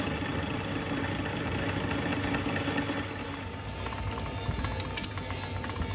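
Metal lathe running with its chuck spinning, then winding down and stopping about halfway through. A steady machine hum carries on after it stops, and a couple of sharp metallic clicks come near the end.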